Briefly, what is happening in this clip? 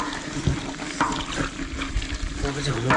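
Pork frying in a pan, sizzling, with a utensil scraping and knocking against the pan as it is stirred.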